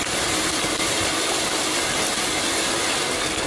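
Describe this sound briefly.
Bicycle coasting downhill on asphalt: steady rush of wind over the microphone with tyre noise, and a few light clicks.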